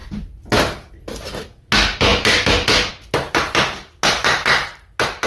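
Sharp taps and knocks in quick runs of three to six: a bath bomb mold being tapped and worked to release the pressed bath bomb.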